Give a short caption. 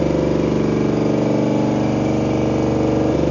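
Twin-head electric air compressor of a Pulse air-leakage test kit switched on, starting abruptly and running with a steady loud hum as it pumps the test tank up toward 10 bar.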